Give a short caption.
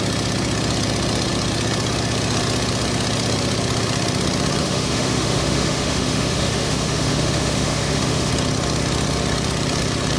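An engine running steadily at a low, even speed.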